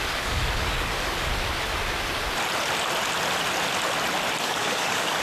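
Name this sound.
stream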